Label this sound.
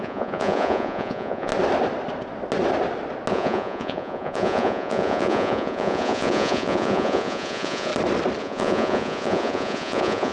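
fireworks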